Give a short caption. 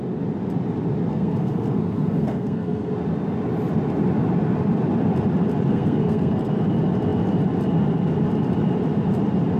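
Cabin noise of an Airbus A320-214 on approach: a steady roar of its CFM56 turbofan engines and airflow.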